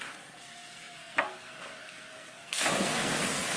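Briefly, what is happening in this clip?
A giant water-park tip bucket dumps its load.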